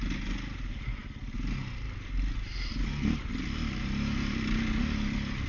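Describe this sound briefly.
2008 KTM 530 EXC's single-cylinder four-stroke engine running under load on an off-road ride, its pitch rising and falling as the throttle is opened and closed.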